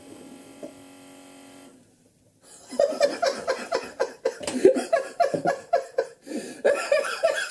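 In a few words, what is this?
water pump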